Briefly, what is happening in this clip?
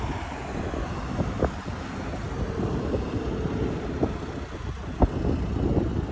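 Road traffic passing on a wide street, with wind on the microphone and a few brief sharp knocks.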